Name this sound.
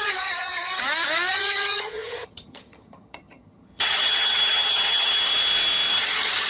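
drill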